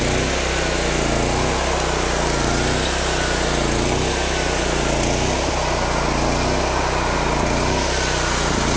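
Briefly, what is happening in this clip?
Honda-powered Black Max 7000-watt portable generator's engine catching just after electric-start cranking.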